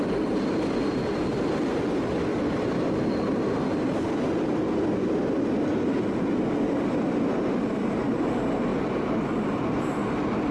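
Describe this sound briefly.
Cercanías electric commuter train running on the rails: a loud, steady rumble.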